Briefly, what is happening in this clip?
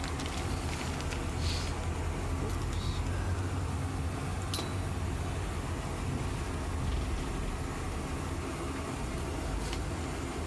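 Inside a moving double-decker bus: steady low engine and road rumble, with a few faint clicks along the way.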